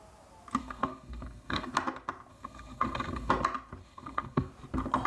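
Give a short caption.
Phillips screwdriver driving the threaded screws that hold a hoverboard logic board's heat-sink plate to its metal frame, with irregular metallic clicks and clinks.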